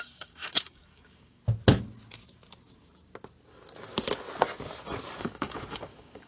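A handheld tape dispenser and hands working on a cardboard box: a few sharp clicks at the start, a thump on the box about one and a half seconds in, then rustling and small taps as a picture is pressed onto the box.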